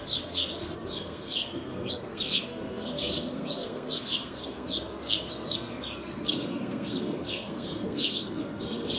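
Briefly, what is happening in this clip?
Small songbirds chirping rapidly and continuously over a low outdoor rumble.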